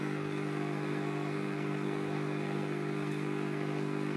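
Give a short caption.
Steady electrical hum of an aquarium pump.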